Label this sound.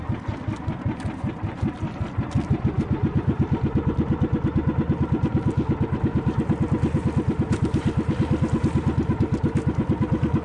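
boat engine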